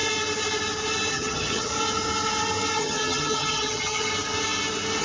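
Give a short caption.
Multi-head CNC wood router running, its router spindle motors giving a steady whine as the bits carve relief patterns into wooden panels.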